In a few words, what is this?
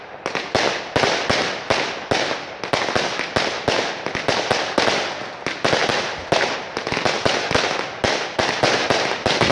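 fireworks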